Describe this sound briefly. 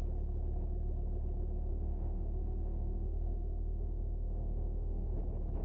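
Tuned 435 bhp Ford Focus RS Mk2's turbocharged 2.5-litre five-cylinder engine through a Milltek exhaust, heard at the tailpipe. It idles steadily.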